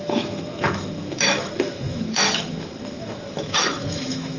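Metal spoon clinking and scraping against a plate while scooping up chana chaat: about four sharp clinks, the loudest about halfway through.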